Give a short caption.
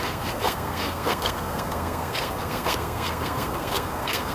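Knife blade shaving thin curls off a wooden stick to make a feather stick.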